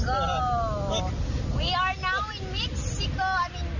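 Road and engine noise inside a car cabin at highway speed: a steady low rumble. Voices talk over it in short bursts.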